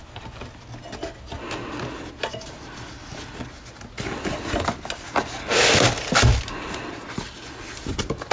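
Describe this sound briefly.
Paper planner pages rustling and scraping as they are handled and pressed onto the metal rings of a ring binder, with scattered sharp clicks and knocks.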